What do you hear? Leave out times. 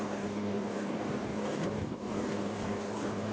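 Motorboat engine running steadily under wind and water noise.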